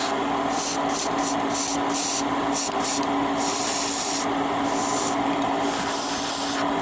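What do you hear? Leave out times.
Airbrush spraying paint in dozens of short hissing bursts as the trigger is pressed and released.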